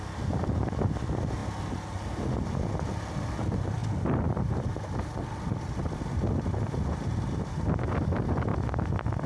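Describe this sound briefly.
Motor vehicle engine and road noise while driving close behind a sugarcane truck.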